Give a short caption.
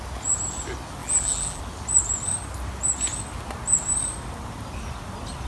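A small bird chirping.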